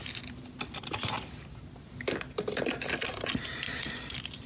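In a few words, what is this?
toy cars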